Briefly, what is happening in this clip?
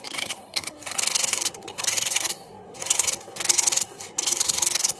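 Sanding sponge rubbing back and forth over the wooden handle of an old brass clock winder, in runs of quick scratchy strokes broken by short pauses, sanding back a finish that is about to be varnished.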